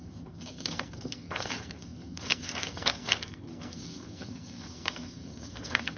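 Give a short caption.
Sheets of paper rustling and crinkling as they are handled and shuffled, with scattered sharp knocks and taps close to the microphone.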